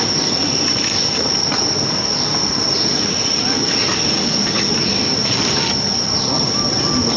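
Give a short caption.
Insects droning: one steady, high-pitched shrill tone, with a few faint rustles and clicks over it.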